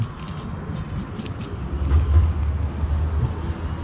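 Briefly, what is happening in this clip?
Knife scraping and clicking on a tilapia against a plastic folding table as the fish is cleaned: a run of short, sharp clicks.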